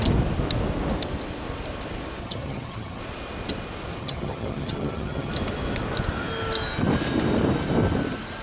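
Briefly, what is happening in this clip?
Wind buffeting the microphone in gusts, loudest in two stretches.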